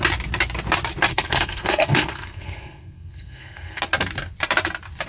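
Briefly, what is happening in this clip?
Plastic protein shaker cup being shaken to mix clear whey isolate powder into water.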